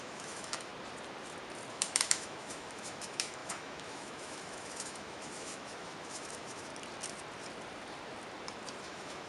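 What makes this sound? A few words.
cable tie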